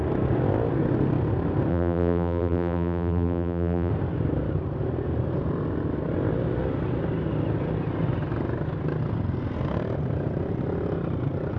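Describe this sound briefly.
Honda CRF230 dirt bikes' single-cylinder four-stroke engines running, heard close up from the rider's own motorcycle, as a steady loud rumble mixed with other bikes around it.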